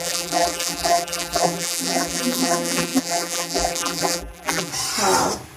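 A spatula scrapes rhythmically round an aluminium kadhai, about three strokes a second, stirring jaggery syrup at the boil so that it does not stick and burn. The scraping breaks off near the end.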